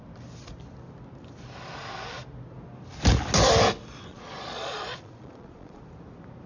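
A mother cat guarding her newborn kittens hisses, gives a sudden loud explosive outburst, then hisses again: a defensive warning to keep anyone away from the kittens.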